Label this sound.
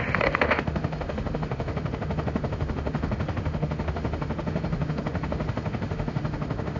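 machine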